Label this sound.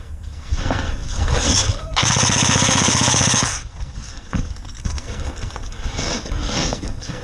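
airsoft gun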